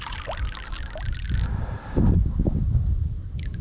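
Lake water sloshing and trickling around a rainbow trout held in the shallows, with a few small drips and a low thump about two seconds in.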